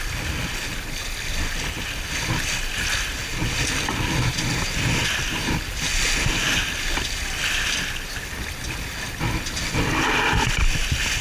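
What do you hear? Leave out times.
Water rushing and splashing along the hull of a sailboat under way, with wind buffeting the camera microphone as a steady rumble. A few sharp knocks stand out over it.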